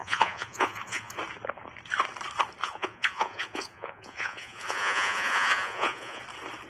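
Close crunching and chewing of shaved ice coated in matcha and milk powder: many sharp, irregular crunches, with a longer, louder crunch about four and a half seconds in.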